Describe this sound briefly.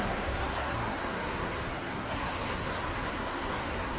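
City street traffic: a steady rush of cars passing.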